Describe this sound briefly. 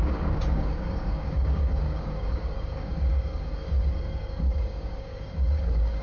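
A man drinking lager from a glass in a quiet room: soft low thuds come and go, with a couple of small clicks, over a faint steady hum.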